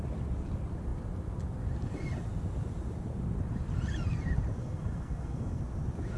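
Wind buffeting the microphone with a steady low rumble, over open water. A few faint, short, high-pitched calls rise above it every couple of seconds.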